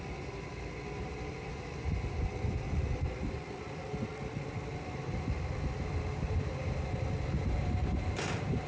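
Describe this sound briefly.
Trane central air-conditioner outdoor condenser running just after startup: the fan motor spins up.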